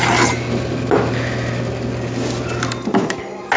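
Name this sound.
espresso machine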